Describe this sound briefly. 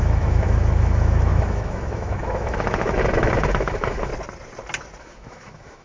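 Cessna 172R's four-cylinder Lycoming engine idling.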